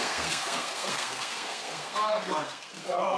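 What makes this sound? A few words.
water splash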